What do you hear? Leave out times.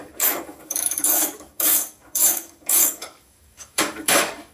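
Hand tools working a bolt on the metal coil bracket and engine tin.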